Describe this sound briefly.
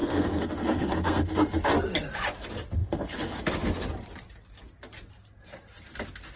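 Camper ceiling trim and panel creaking and scraping as they are pried and pulled away from the rafters.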